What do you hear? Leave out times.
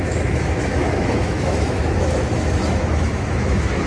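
CSX mixed freight train's boxcars rolling past, steel wheels on rail making a steady deep rumble.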